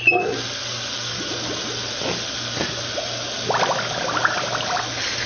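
Kitchen sink tap running: the water starts suddenly about half a second in and then runs steadily into the sink while hands are washed under it, with louder splashing about three and a half seconds in.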